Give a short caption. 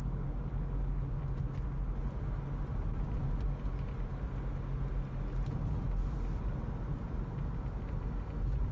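Cabin noise of a Toyota Auris Hybrid on the move: steady low road and tyre rumble.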